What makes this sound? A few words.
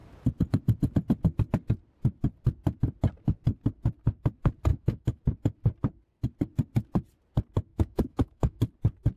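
hammering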